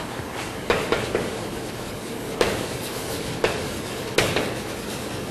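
Chalk writing on a blackboard: faint scratching broken by a handful of sharper taps of the chalk striking the board.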